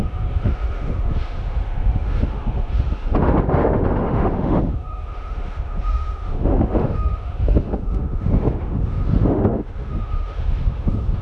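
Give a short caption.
A heavy-equipment backup alarm beeping, a single high tone repeated steadily, over a heavy low rumble of wind and walking on a helmet-mounted camera.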